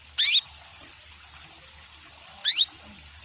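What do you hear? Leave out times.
Female canary in breeding condition calling to males.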